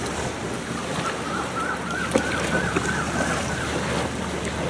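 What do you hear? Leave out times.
Sea surf washing against the shore, with wind buffeting the microphone.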